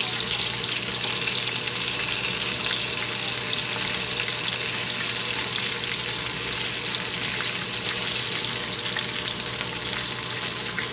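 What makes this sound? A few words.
frying oil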